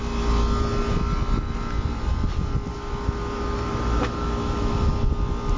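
Rooftop air-conditioning condenser running steadily, a constant hum with several steady tones from the compressor and fan over a low rumble. The unit is running normally and not cutting out.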